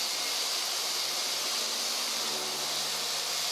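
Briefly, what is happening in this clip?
Steady whirring of detailing power tools, including a dual-action orbital polisher running on the car's paint.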